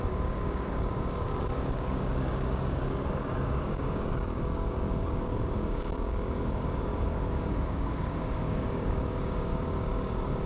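Sport motorcycle engine running at a steady cruising speed while riding, with heavy wind noise rumbling on the rider's camera microphone.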